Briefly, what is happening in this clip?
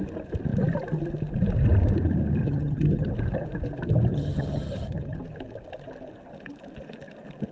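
Scuba diver's breathing heard underwater.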